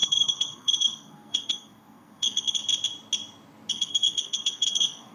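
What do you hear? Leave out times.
Radex Geiger counter clicking rapidly, with dense runs of short high-pitched beeps, one for each detected particle. It is held over a watch with radium-painted hands, and the frequent counts show radioactivity well above background.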